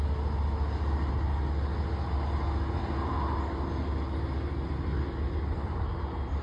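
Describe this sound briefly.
Long Island Rail Road diesel locomotive train running away into the distance: a steady low engine rumble that slowly fades.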